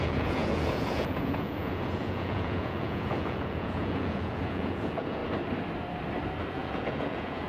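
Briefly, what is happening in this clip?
DD51 diesel-hydraulic locomotive hauling a freight train past.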